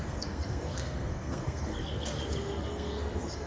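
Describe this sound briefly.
Outdoor ambience: small birds chirping in short high notes.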